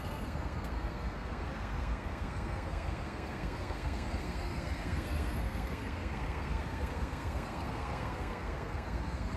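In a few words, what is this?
road traffic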